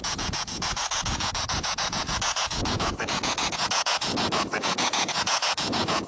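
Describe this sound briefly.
Spirit box sweeping through radio stations.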